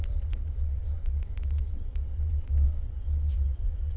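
Passenger train running, heard from inside the coach: a steady low rumble with quick clicks and rattles from the carriage, thickest in the first two seconds.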